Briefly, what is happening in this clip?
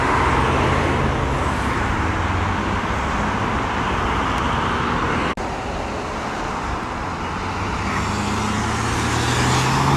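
Road traffic noise from cars pulling away.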